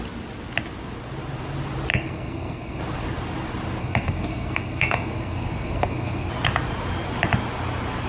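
Computer keyboard keys being pressed: a dozen or so sharp, irregular clicks, loudest about one and a half seconds in and again about four and a half seconds in, over a faint low hum.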